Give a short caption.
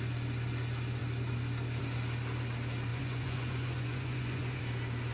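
Vertical bandsaw running with a steady low hum as its blade cuts through a paperback book.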